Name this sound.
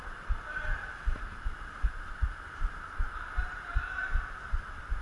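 footsteps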